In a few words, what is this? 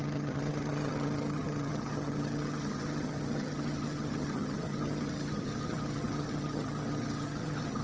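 boat engine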